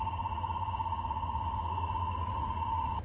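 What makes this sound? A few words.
level crossing alarm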